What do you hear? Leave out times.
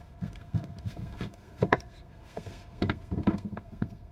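Kitchen knives cutting and peeling white turnips on wooden cutting boards.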